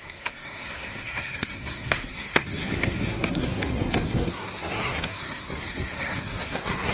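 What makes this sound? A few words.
snowboard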